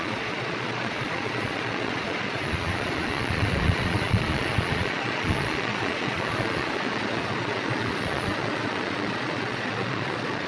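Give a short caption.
Rain falling hard, a steady hiss that grows gradually louder as the shower arrives.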